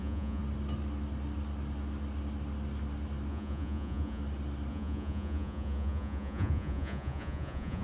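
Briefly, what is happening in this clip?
Dover hydraulic elevator making a trip between floors.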